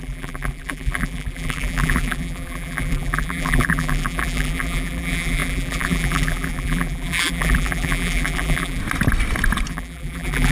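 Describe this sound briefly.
Downhill mountain bike running fast over a rocky gravel trail, heard through an action camera: tyres crunching over stones and the bike rattling and clattering in uneven surges, with wind buffeting the microphone.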